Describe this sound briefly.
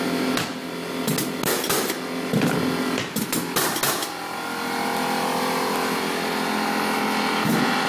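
Mallet blows nailing hardwood floorboards into place: a long run of sharp, irregular knocks, often several in quick succession.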